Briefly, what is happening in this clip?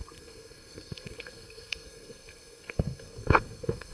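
Muffled underwater ambience in a shallow creek, heard through a submerged waterproof camera: a steady low hum with scattered sharp clicks and ticks.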